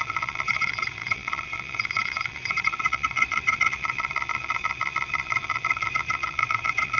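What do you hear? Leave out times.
Kalok KL-320 MFM hard drive running with its cover off.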